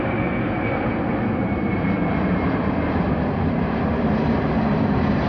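A McDonnell Douglas DC-10-10's three General Electric CF6-6 turbofan engines climbing out after takeoff: a steady, dense jet noise that grows slightly louder, with a faint high whine slowly dropping in pitch.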